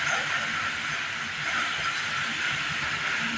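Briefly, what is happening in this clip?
Heavy wind-driven rain in a thunderstorm, a steady hiss of downpour.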